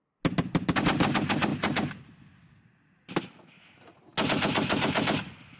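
M2 .50-caliber heavy machine gun firing two bursts, about a second and a half and then about a second long, at roughly nine rounds a second. A single shot sounds between the bursts, and an echo trails off after each.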